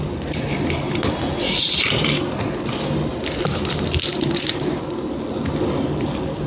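Plastic basket-weaving wire rubbing and clicking as strands are pulled through and around a tape-wrapped handle. A crinkly rustle comes about two seconds in, with a few sharp clicks before it and a run of small clicks between about three and a half and five seconds.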